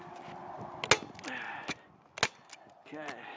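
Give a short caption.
Hand staple gun snapping staples through roofing felt into the roof deck.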